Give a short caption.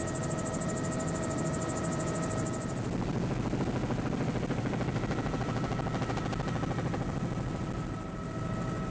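Helicopter in flight: a fast, regular rotor beat with a steady turbine whine.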